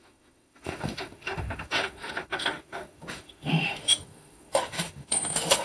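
Irregular metal clinks, knocks and scraping from hand tools working inside a stripped diesel engine block, starting about half a second in, with a couple of brief high squeaks near the end.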